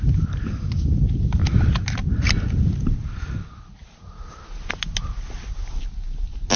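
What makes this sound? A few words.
shotgun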